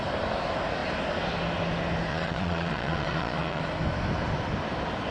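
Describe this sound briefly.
Jet engines of a Boeing 737-800 airliner running steadily.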